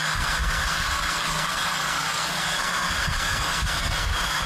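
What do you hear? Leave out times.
Handheld hair dryer running steadily: a loud rush of air with a faint high motor whine and a few low bumps.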